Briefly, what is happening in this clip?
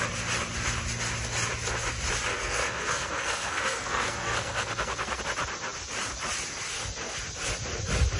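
A hand scrub brush scrubbing a flat stone grave marker in quick repeated strokes, working in a cleaner that was left to soak on the stone.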